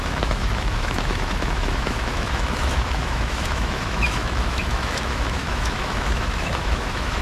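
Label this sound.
rain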